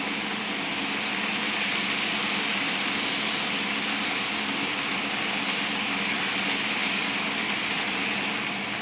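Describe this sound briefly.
HO scale Life-Like Proto 1000 Southern Pacific NW-2 model diesel switcher and its freight cars running along the track.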